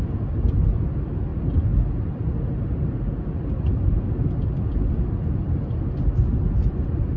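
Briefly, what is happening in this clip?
Steady low rumble of car and road noise, rising and falling a little, with faint light clicks now and then.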